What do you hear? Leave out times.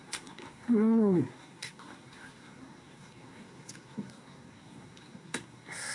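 Close-up eating sounds of a woman eating rice and buffalo meat by hand.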